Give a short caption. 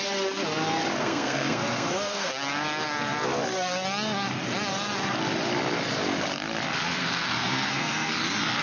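A pack of dirt bikes racing, several engines running at once and revving up and down.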